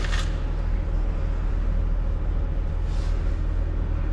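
A steady low hum throughout, with a single sharp click at the very start as a ring spanner is worked on a bolt of a tractor's front wheel hub.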